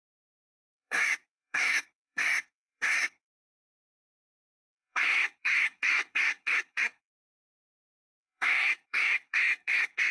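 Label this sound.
duck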